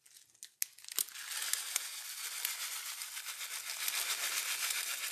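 Plastic packet of dry noodles crinkling as the noodles are shaken out into a pot of soup, a steady rustle starting about a second in after a few light clicks.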